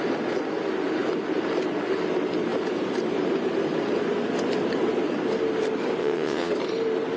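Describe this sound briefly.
Safari game-drive vehicle driving along a dirt track: its engine runs with a steady drone.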